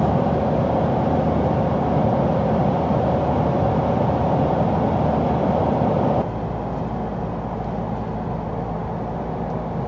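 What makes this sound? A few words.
car interior noise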